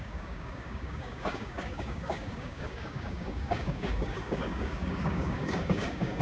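Heritage diesel train running along the line, heard from an open carriage window: a steady low rumble with sharp clicks from the wheels passing over rail joints, some in pairs.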